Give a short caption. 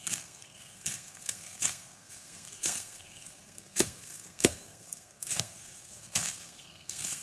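Ferns and undergrowth being cut and cleared by hand.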